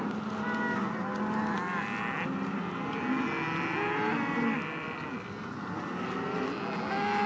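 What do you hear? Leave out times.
A herd of cattle, cows and calves, bawling, with many calls overlapping one another.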